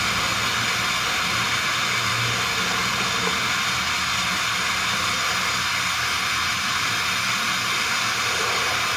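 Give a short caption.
Handheld mini gas torch burning with a steady hiss as its flame is held on a twisted copper wire joint to melt lead-free solder.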